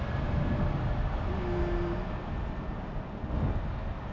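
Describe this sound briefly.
City street traffic: a steady low rumble.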